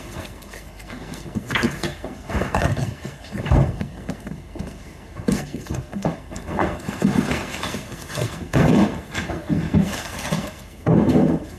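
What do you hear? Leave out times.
Yellow slime being kneaded, poked and squeezed by hand, giving irregular soft squelches and clicks.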